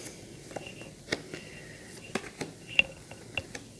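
Tarot cards being dealt one by one onto a cloth-covered table: several light, separate clicks and taps as each card is snapped down.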